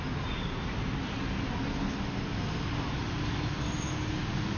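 Steady city road traffic: the continuous rumble of engines and tyres from the roads around the skywalk, with a faint engine hum.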